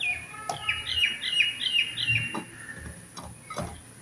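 A bird calling a quick series of about five chirps, each falling in pitch, in the first half. A few light taps come as fruit pieces are set into a glass baking dish.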